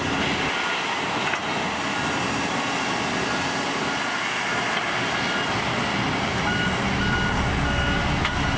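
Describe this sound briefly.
Diesel engines of heavy earthmoving machines, padfoot soil-compactor rollers among them, running steadily.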